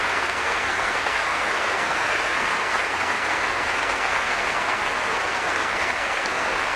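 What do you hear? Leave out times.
Concert hall audience applauding.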